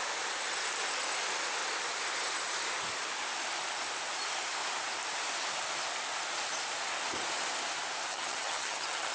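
The Arkavathi river in flood, overflowing its banks: a steady, even rush of fast-moving brown water. Two faint brief knocks come about two and a half seconds in and near the end.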